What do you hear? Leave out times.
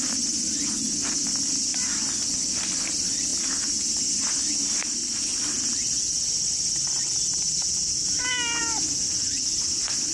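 Steady high-pitched drone of insects, with light rustles and clicks in the grass.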